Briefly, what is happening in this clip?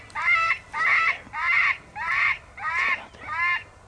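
Coyote predator call playing an animal distress sound.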